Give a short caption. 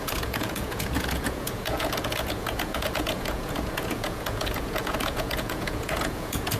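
Typing on a computer keyboard.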